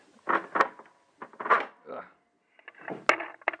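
Handling noise: two short rustles early, then a quick run of sharp clicks and knocks from about three seconds in, as the printed copper-clad board is taken out of the opened laser printer.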